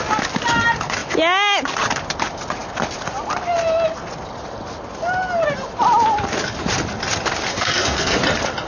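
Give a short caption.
Welsh ponies moving about, hooves clip-clopping.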